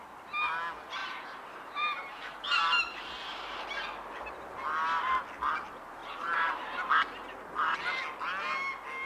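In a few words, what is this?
goose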